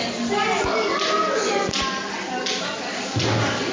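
Children's voices echoing in a large hall, with three sharp knocks in the first two seconds and a louder thump near the end.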